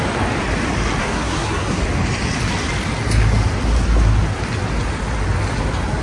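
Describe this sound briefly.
Steady hiss of rain and wet traffic on a city street.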